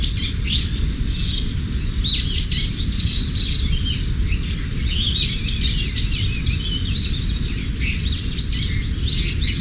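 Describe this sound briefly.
Many small birds chirping and calling continuously in quick, overlapping notes, over a low steady rumble.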